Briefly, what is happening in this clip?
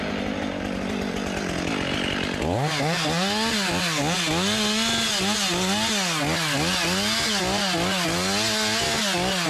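Two-stroke chainsaw bucking a felled oak trunk into rounds.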